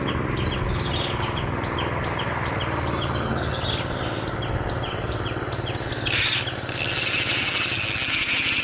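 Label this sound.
birds and insects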